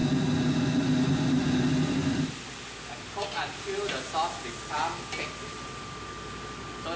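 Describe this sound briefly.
Commercial gas wok burner running at full flame under a wok.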